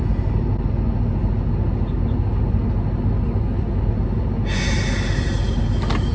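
Steady low hum of an idling car, heard from inside the cabin, with a person's breath or sigh about four and a half seconds in.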